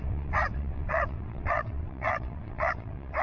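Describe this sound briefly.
A Belgian Malinois barks steadily at a helper standing in a blind, the hold-and-bark of IPO protection work. It opens with a quick flurry of barks.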